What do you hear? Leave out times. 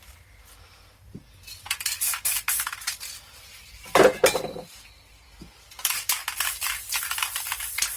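Aerosol spray-paint cans being shaken, their mixing balls clattering, and sprayed in repeated hissing passes, with a few dull thumps from handling on the work table.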